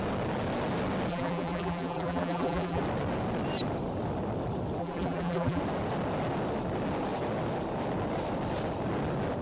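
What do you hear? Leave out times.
Strong wind blowing steadily across the microphone of an outdoor nest camera, a constant rushing noise.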